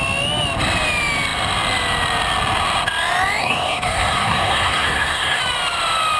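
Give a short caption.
Brushless motor and drivetrain of an XRAY XB808E electric 1/8 buggy on a 6S LiPo, with a Castle Mamba Monster 2200kV system, whining up in pitch under throttle and falling back as it slows, again and again, over a steady hiss of tyres on asphalt.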